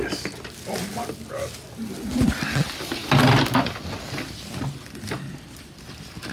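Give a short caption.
Clear plastic packaging bag crinkling and rustling in irregular bursts as a new coffee maker is unwrapped.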